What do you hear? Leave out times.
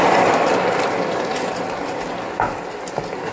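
Hot caramelized sugar sizzling and bubbling in an uruli as water is stirred into it with a wooden spoon, the hiss slowly dying down as the pan cools.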